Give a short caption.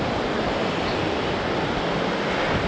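Ocean surf washing steadily on the beach, with wind on the microphone.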